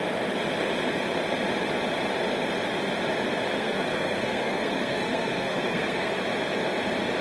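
Hand-held gas torch burning with a steady, even hiss as its flame heats a copper cable lug until the lug is hot enough to melt the solder fed into it.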